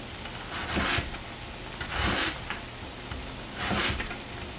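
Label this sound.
knife cutting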